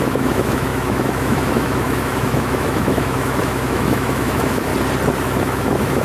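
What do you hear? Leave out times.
The engine of an old wooden fishing boat running steadily as the boat cruises, with water and wind noise on the microphone.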